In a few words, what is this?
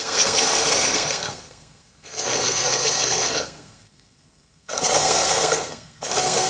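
electric motor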